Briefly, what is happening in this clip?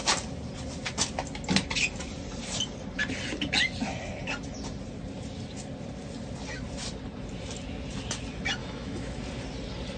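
A rubber squeegee blade and a cloth working on window glass: short scattered squeaks as the blade drags across the pane, with soft rubbing and light clicks.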